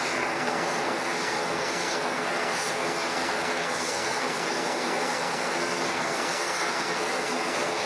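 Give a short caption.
ATR 72 twin turboprop engines running as the aircraft taxis: a loud, steady propeller drone with a high engine whine.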